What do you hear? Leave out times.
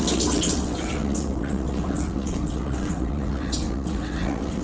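KitchenAid dishwasher running, with water swishing and ticking inside over a steady low motor hum.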